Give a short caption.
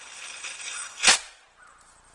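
Black Cat bottle rocket fired from a homemade tube launcher.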